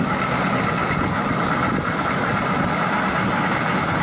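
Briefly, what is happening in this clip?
Case IH Axial Flow 5140 combine harvesting an oilseed crop: its diesel engine and threshing machinery run steadily, growing louder as it comes closer.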